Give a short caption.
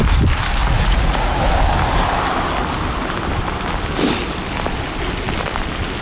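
Bicycle rolling along a wet path in the rain: a steady hiss of tyres on the wet surface and falling rain.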